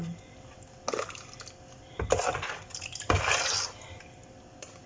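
Plastic scraper scooping a creamy macaroni salad out of a plastic basin into a black plastic food container: three short bursts of wet scraping and light plastic knocks, the longest past three seconds, over a faint steady hum.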